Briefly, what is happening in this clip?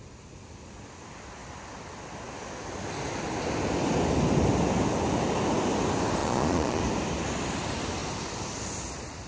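Ocean surf breaking and washing up a sandy beach. Two waves swell and fade.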